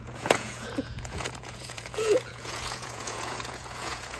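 Brown paper bag crinkling and rustling as it is opened, then wrapped candies sliding out and scattering onto a wooden table, with a sharp tap about half a second in.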